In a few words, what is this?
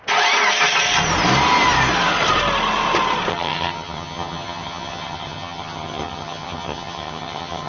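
car engine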